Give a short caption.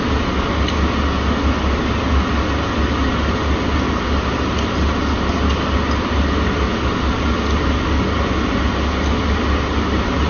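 Steady low mechanical rumble with a hiss over it, unchanging throughout.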